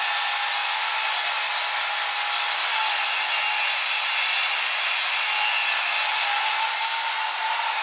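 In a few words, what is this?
miter saw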